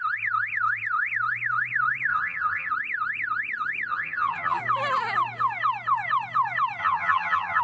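Car alarm siren cycling through its patterns: a fast up-and-down warble of about three sweeps a second, switching about four and a half seconds in to a rapid series of falling whoops at about the same pace.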